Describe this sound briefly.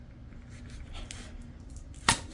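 Jindo dog gnawing and tugging at a plush eggplant toy: irregular rustling and tearing-like crackles of the fabric with sharp clicks.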